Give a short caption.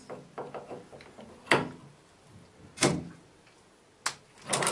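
Chrome plumbing fittings and hand tools being handled at the wall outlets of a bath mixer: irregular metallic clicks, knocks and clattering.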